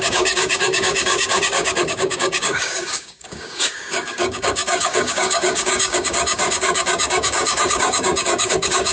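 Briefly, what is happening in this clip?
Hand scraper with a carbide blade scraping the cast-iron toolpost seat of a lathe topslide in quick, repeated strokes: scraping in the seat for contact and alignment.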